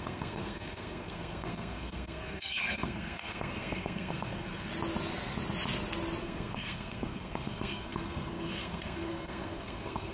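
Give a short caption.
Steel spatula pressing and scraping a poli on a hot flat griddle.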